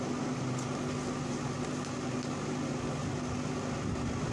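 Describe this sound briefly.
A steady mechanical hum with a low, even tone, and a few faint ticks as a metal tweezer is slid along the edge of the phone's glued front glass.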